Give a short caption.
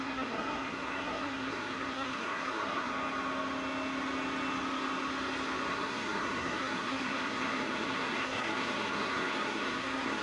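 FLOTT SB 15 pillar drill running with no load: a steady whirring hum from its electric motor and spindle, with a strong low tone.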